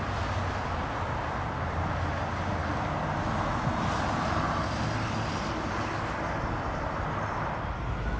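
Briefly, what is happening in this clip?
Intermodal freight train rolling by on the main line, its wheels on the rail making a steady rumble.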